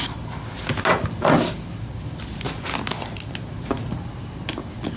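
Plastic shrink-wrap on a phone box being slit with a folding pocket knife, then crinkled and peeled off by hand with small scattered clicks. A couple of sharp knocks about a second in are the loudest sounds.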